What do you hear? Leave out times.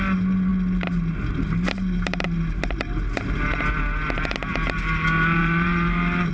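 Rally car's engine heard from inside the cockpit, running hard at high revs.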